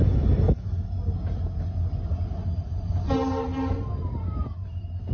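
Passenger train running with a steady low rumble, and one short blast of the diesel locomotive's horn a little past three seconds in. The louder running noise cuts off suddenly just before the first second.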